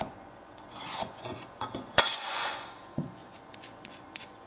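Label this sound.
pencil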